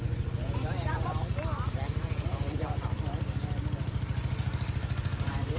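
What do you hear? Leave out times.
An engine idling steadily with a fast, even chugging pulse, under faint background voices.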